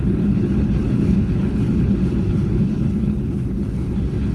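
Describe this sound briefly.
Boeing 737 heard from inside the cabin: a loud, steady low rumble of the engines and airframe, with a faint steady engine whine above it.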